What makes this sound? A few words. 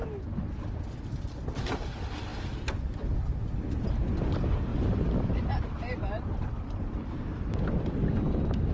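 wind noise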